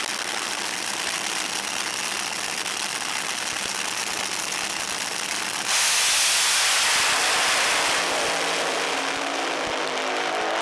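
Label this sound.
dragster engine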